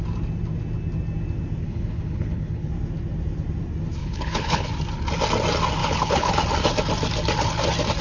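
Car engine idling with a steady low hum, heard from inside the cabin. About four seconds in, a louder rustling and rattling noise joins it.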